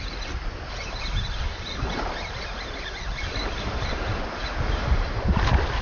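Small waves washing in the shallows, with wind buffeting the microphone as a low rumble. There is a brief louder knock or splash near the end.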